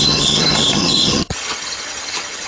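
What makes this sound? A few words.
cricket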